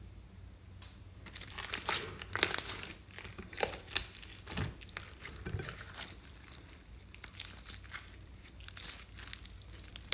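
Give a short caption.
Hands squeezing and kneading slime mixed with glitter and sequins.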